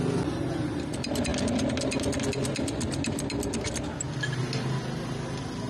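A rapid run of sharp metallic ticks, several a second for about three seconds, over a steady low mechanical hum.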